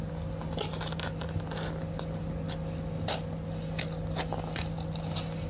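Kittens scrabbling at a plastic litter box of pellet litter: scattered small clicks and crunches of claws and pellets, the sharpest about half a second in, over a faint steady hum.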